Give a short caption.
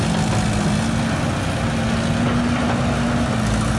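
Heavy diesel engines of a Caterpillar excavator and a dump truck running steadily while the excavator loads soil into the truck.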